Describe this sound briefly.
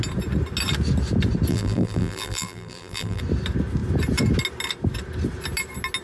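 A hand wrench clinking and scraping on the air compressor's coolant line fitting as it is worked tight. Irregular metal clicks come with thumps and rubbing from the gloved hand and arm working in a cramped space.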